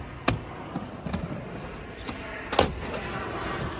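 Skateboard wheels rolling on a mini ramp, with sharp clacks of the board hitting the ramp, the loudest about three seconds in.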